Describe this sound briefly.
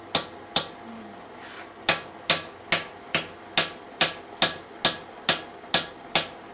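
Hand hammer forging a glowing wrought-iron hammer head held in tongs on the anvil.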